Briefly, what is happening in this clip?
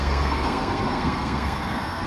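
City street traffic: a steady hum of engines and tyres.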